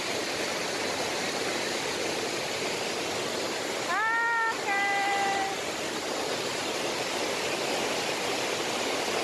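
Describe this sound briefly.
Steady rush of a waterfall and its river cascading over rocks in white-water rapids.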